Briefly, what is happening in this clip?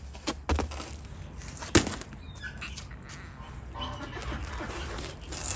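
Yard ambience with birds calling faintly and a few sharp knocks and clicks.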